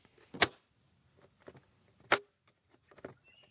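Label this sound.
fridge latch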